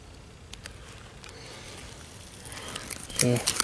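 Hands handling and pulling apart a block of ballistics gel: faint wet squishing with a few small sharp ticks, followed by a man's voice near the end.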